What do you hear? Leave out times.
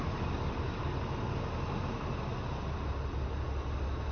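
Scania R420's 12-litre six-cylinder diesel engine idling steadily, heard from inside the cab.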